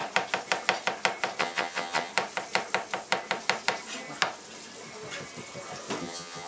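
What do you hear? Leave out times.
Kitchen knife chopping green leaves on a white cutting board.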